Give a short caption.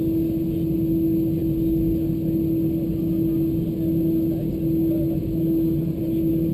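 Cabin noise of an Airbus A320-214 taxiing, its CFM56-5B engines at taxi idle: a steady hum with one strong, held low tone over a rumble.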